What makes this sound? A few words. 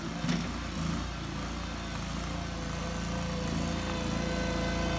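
skid steer engine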